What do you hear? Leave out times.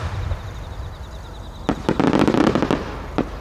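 Japanese aerial firework shell bursting with one loud boom.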